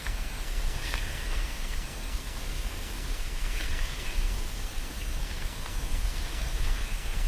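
Wooden canoe paddle dipping and pulling through calm water: a few soft, splashy strokes a couple of seconds apart, over a steady low rumble.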